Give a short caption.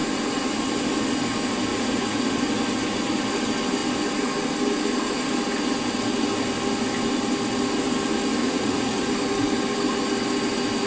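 Milling machine spindle running steadily at about 1300 RPM while a small 2.3 mm drill is fed down through a metal part: an even motor hum with several constant tones and no change in level.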